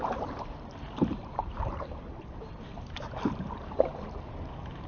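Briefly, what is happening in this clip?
Canoe paddles dipping and splashing through the river water, with scattered short knocks of the paddles against the canoe.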